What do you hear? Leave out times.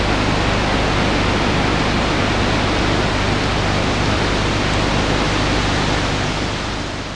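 Steady rush of a rippling river.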